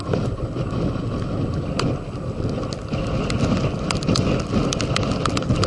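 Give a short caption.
Rain, with drops ticking sharply on the microphone.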